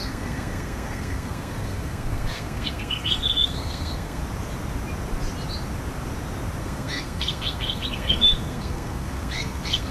Roche Merveilleuse, Réunion - CHANT DU ZOISEAU-LA-VIERGE
CHANT DU Z'OISEAU-LA-VIERGE terpsiphone de bourbon, ce chant est assez rare, il faut des heures d'enregistrement pour en avoir un
Grand Merci au virus COVID-19 pour avoir permis ce silence pour profiter de ces chants d'oiseaux pas encore totalement disparus, avec l'arrêt du tourisme par hélicoptère!
Saint-Pierre, La Réunion, France, 1 April 2020, 11:42